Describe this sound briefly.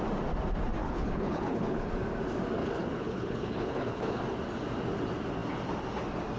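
New York City subway train in motion, a steady rolling noise.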